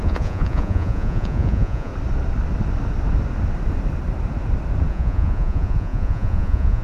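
Strong wind buffeting the microphone: a steady low rumble that swells and dips with the gusts. A few faint ticks come in the first second and a half.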